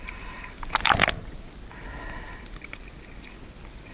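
Water splashing and sloshing at a waterproof camera held just below the surface, with a cluster of loud splashes about a second in, then quieter, muffled water noise.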